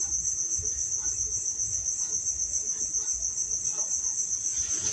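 A cricket trilling steadily, one high, rapidly pulsing note.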